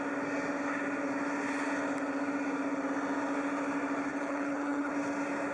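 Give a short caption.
Boeing 777 jet engines running on the apron: a steady whine of several held tones over a broad rushing noise.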